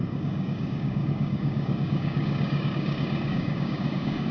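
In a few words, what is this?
train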